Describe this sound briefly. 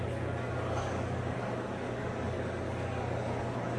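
Steady background din of a busy exhibition hall: a continuous low hum under a wash of general noise and faint, indistinct voices.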